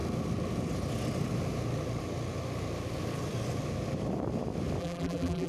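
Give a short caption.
Motorcycle running at a steady cruising pace while being ridden, a constant engine drone mixed with the rush of travel.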